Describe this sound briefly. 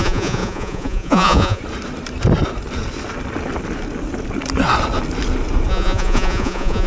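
Mountain bike ridden fast down a dirt singletrack: a continuous rolling rush of knobby tyres on dirt and leaf litter.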